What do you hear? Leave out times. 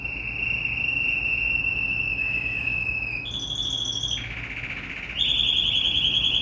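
A small songbird singing: a few faint short notes.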